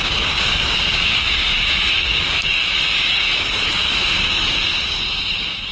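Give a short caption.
Wind rushing over the microphone of a GoPro on a moving police motorcycle, over a low rumble from the bike and the road.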